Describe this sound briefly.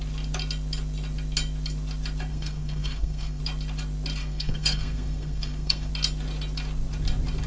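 Snare drum tension rods being unscrewed by hand, the threaded metal rods giving faint, irregular small clicks and ticks as the batter head is loosened.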